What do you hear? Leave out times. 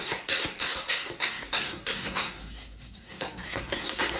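Oracle cards being shuffled by hand: a faint, irregular run of quick card clicks and slaps.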